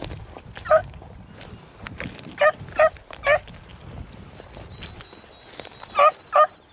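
Beagles baying on a rabbit's track: about seven short, ringing bays, one or two at a time with gaps of a second or more between them.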